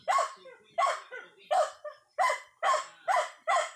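A dog barking over and over in a steady run of short barks, about two a second.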